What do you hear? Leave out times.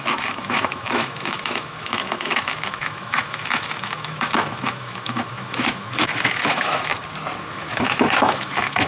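Foil-faced bubble insulation crinkling and tearing as a circle is cut and pulled out by hand.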